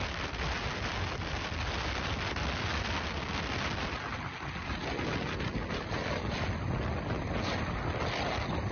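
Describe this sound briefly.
Steady road and wind noise of a car travelling at highway speed, heard from inside the car.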